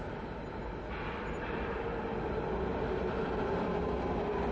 S-Bahn Berlin - S-Bahn trains arrives in station (with a roof, there is noticeable echo from it) - doors opening, annoucments ("S7 nach Ahrensfelde", "Zurückbleiben bitte") closes doors and departs.